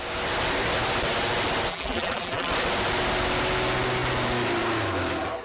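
Supercharged, nitro-fuelled Top Fuel drag motorcycle engine running loud and steady on its stand during a pit warm-up, then shut off and dying away near the end.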